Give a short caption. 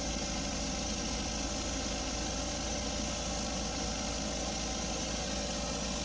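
Pressure washer's engine running steadily at constant speed.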